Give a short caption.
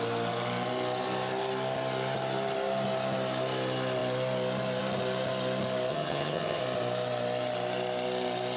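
Antique tractor engines running.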